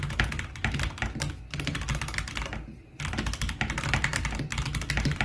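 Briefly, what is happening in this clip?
Fast, continuous typing on a Ducky One 2 Mini mechanical keyboard with lubed retooled Cherry MX Black linear switches and white PBT keycaps, broken by a few short pauses. The lube hushes the spring ping, which leaves the hollow sound of the plastic case more pronounced.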